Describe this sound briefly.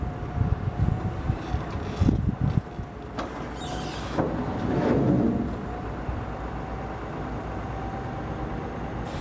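Forklift working beside an empty flatbed trailer: a steady low engine rumble.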